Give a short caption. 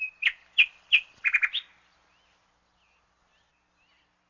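A songbird singing two short phrases of rapid, repeated chirping notes.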